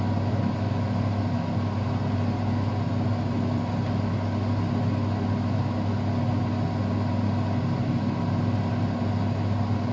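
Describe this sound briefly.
A steady machine hum: an unchanging low drone under an even hiss, like a motor-driven fan running.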